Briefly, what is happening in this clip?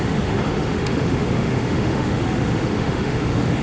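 Steady low engine drone that holds an even level throughout.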